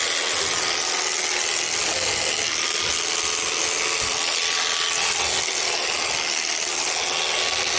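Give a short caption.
Electric animal-shearing clippers running steadily, a motor whine with a hiss that swells and fades as the blades cut through llama fleece.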